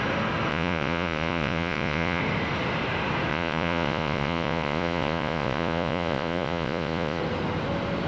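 Boeing 737-500's CFM56-3 turbofan engines running at low taxi thrust as the jet turns and lines up on the runway: a steady rushing hum with faint whining tones.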